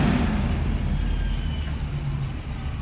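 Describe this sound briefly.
Scania N230UB bus's engine cooling fan roaring at full speed over the low diesel engine rumble, heard from inside the saloon.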